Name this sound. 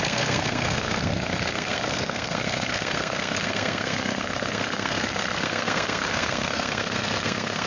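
aircraft engine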